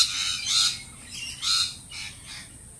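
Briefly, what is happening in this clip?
Lorikeets screeching.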